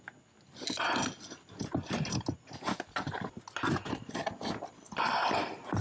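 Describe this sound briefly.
Hands pushing a stick-on aluminium pedal cover over a car's plastic accelerator pedal: irregular scraping and light clicking as it is worked into place.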